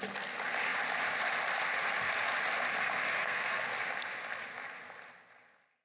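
Audience applauding, a steady clatter of many hands that fades away about five seconds in.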